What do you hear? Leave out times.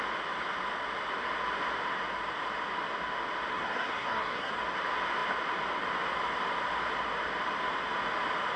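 Steady rush of air streaming over a Zugvogel 3a glider's canopy in flight, heard from inside the cockpit, with a steady high tone running through it.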